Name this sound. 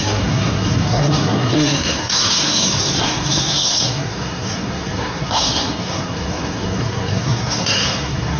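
scissors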